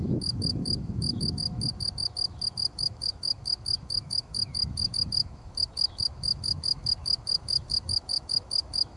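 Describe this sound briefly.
Male European field cricket (Gryllus campestris) singing.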